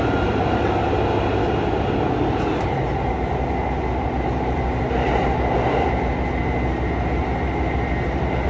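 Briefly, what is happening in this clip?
Cabin noise of an ET122 series diesel railcar running along the line: a steady low engine drone under the rumble of wheels on rail.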